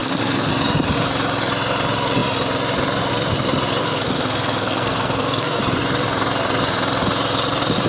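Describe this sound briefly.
The 7 hp petrol engine of a Saamy power weeder, a walk-behind rotary tiller, running under load as it tills dry soil.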